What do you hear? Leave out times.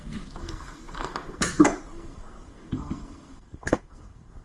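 A few clicks and knocks as a meat-grinder attachment is fitted onto a stand mixer.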